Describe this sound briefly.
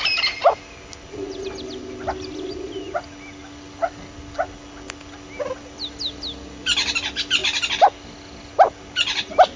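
Wild birds calling.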